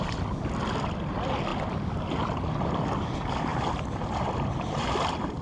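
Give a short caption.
Wind buffeting the microphone over shallow bay water lapping, with scattered small splashes and clicks.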